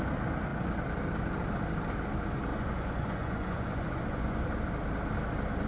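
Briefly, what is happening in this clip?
Diesel engine of a Mitsubishi Fuso crane truck running steadily to power its Unic loader crane.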